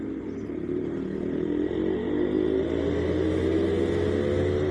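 Motorcycle engine heard from the bike itself, speeding up as the bike gathers pace, its note rising steadily and growing louder.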